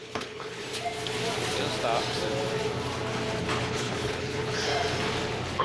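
Checkout-lane background: a steady low machine hum under faint voices of other people nearby.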